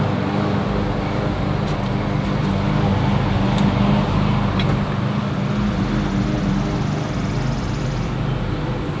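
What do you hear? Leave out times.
Steady hum of a running machine, with a droning low tone that holds throughout.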